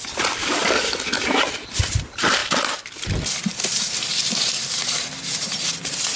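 Unpacking noise: a foam insert pulled from a cardboard box, then plastic bags around a dome camera and its cable crinkling and rustling as they are handled, with a few light thumps of items set down on the table.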